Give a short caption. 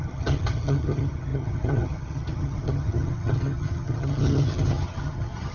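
Hands handling the rear cab window and its surround on a Subaru Sambar kei truck: scattered clicks and knocks as the glass edge and frame are pressed and felt, over a low steady rumble.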